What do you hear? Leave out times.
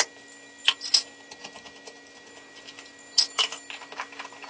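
A metal utensil clinking and scraping in a tin can as tuna is worked out of it, in many short, irregular knocks.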